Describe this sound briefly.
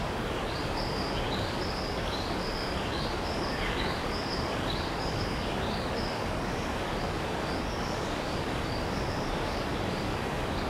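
Steady rush of a rainforest stream.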